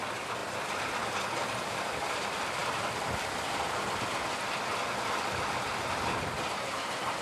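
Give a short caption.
Very heavy hail pelting down, a dense, steady clatter of hailstones striking the ground.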